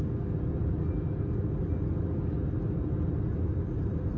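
Steady low rumble of cabin noise inside an Airbus A321-231 in descent: engine and airflow noise heard from a window seat over the wing, even and unbroken.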